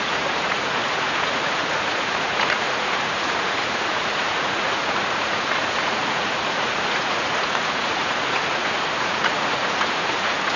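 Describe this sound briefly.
Steady rain falling on jungle foliage, with scattered louder single drops.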